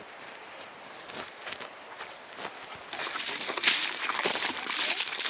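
Scattered footsteps on rocks at a shallow stream, a few sharp clicks over a low hiss. A little past the middle, a louder steady rushing noise takes over.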